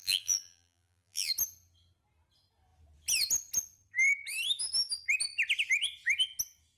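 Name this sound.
shama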